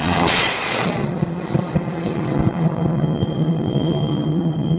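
High-power rocket on an L1365 motor lifting off from the pad. A sudden loud blast of ignition comes about half a second in, followed by a steady rush of motor exhaust for about four seconds.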